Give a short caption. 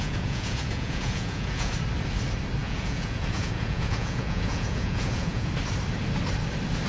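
Freight cars of a Union Pacific manifest train rolling steadily past: a continuous loud rumble of steel wheels on rail, with a running clatter of clicks as the wheels cross the rail joints.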